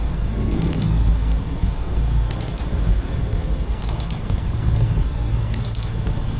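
Computer keyboard typing in four short bursts of a few keystrokes each, about a second and a half apart, over a steady low hum.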